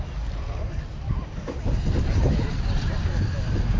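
Wind buffeting the microphone, a heavy low rumble throughout, with faint voices in the background.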